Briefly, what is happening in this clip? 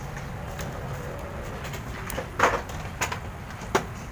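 Scattered light clicks and knocks from hands handling a photocopier's plastic paper-guide parts, over a faint low hum.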